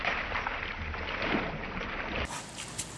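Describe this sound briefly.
Water hissing from a slip and slide's spray jets.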